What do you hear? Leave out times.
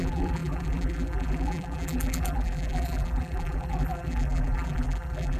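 Steady low room hum and hiss from a microphone in a quiet room.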